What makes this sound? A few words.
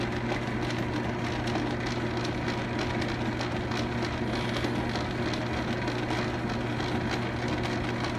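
lathe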